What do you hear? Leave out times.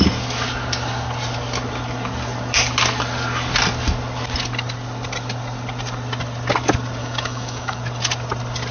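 Irregular small clicks, taps and knocks of plastic and metal camcorder parts being handled and pried apart during hand disassembly of a Sony DCR-TRV530 Digital8 camcorder, over a steady low hum.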